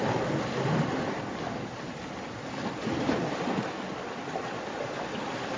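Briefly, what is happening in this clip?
Ocean surf: waves breaking and washing in.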